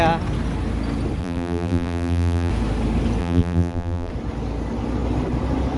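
Off-road tour jeep's engine running steadily as it drives along a rough dirt track, heard from inside the jeep.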